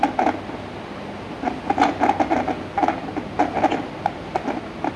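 A man's voice from a video call played through a laptop speaker, coming in short broken bursts with gaps, over a steady low hum.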